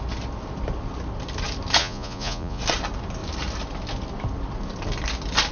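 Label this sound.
card pack wrapper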